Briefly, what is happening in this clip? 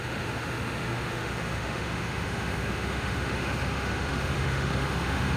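Lexus TX500h idling.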